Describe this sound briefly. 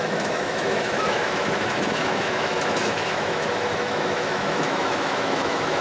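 Park flower train, a trackless road train, running steadily with a constant engine hum and travel noise, heard from on board.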